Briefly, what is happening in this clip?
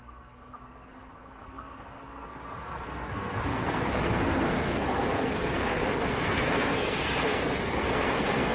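Italo AGV high-speed electric train running through the station at speed.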